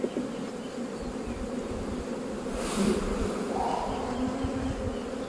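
Honeybees buzzing in a steady hum around an opened hive, the colony's bees crowding over the brood frames.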